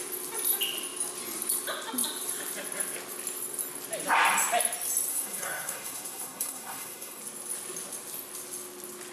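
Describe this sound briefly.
Several dogs playing together, giving scattered short barks, yips and whimpers.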